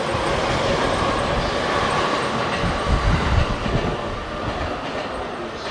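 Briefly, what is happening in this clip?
A JR E231 series 500 commuter train pulling out of the platform and accelerating away.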